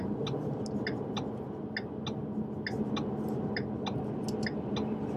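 2015 Ford Mustang's turn-signal indicator ticking inside the cabin, a steady tick-tock about twice a second, over a low hum of engine and road noise.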